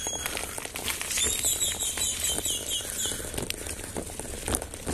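A bird singing a quick run of about seven falling whistled notes, over the rustle and scattered clicks of a mountain bike being pedalled slowly up a steep concrete street.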